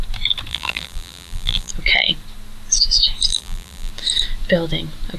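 Typing on a computer keyboard: short runs of key clicks, with a soft, low voice murmuring in the second half.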